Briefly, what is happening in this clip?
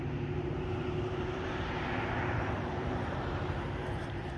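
An engine passing by outdoors.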